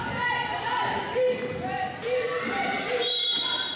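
A basketball dribbled on a hardwood gym floor among shouting voices that echo in the hall, with a short steady high whistle blast near the end as play stops.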